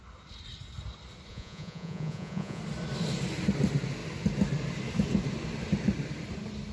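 Dortmund Stadtbahn high-floor light-rail car, a Düwag Stadtbahnwagen B type, approaching and passing close by. A rising rumble with a steady low hum, then a run of sharp wheel knocks over the rail joints as the car goes past, loudest about four seconds in.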